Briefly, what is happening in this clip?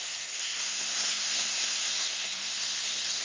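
Liquid nitrogen boiling violently with a sizzling hiss as it is poured into a glass dish over a YBCO superconductor and magnet array, cooling them.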